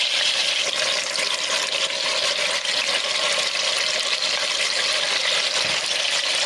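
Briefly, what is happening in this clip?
Beef short ribs sizzling steadily as they sear in hot oil in an enameled Dutch oven, with a few faint clicks of metal tongs turning them. The sizzle is the browning stage of a braise, each side seared until golden brown.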